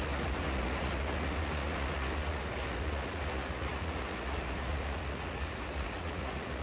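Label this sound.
steam train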